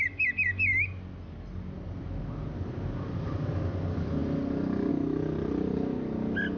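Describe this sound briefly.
Orange-headed thrush singing.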